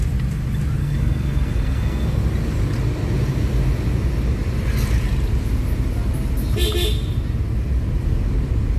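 Steady low engine and road rumble heard inside a moving car, with one short horn toot about six seconds in.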